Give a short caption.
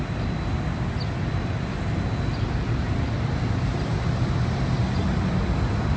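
City street traffic: a steady low rumble of motor vehicles running and passing.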